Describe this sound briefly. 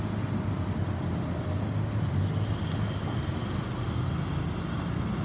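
Distant jet engine noise of an Airbus A320neo's CFM LEAP-1A turbofans as the airliner climbs away: a steady low rumble.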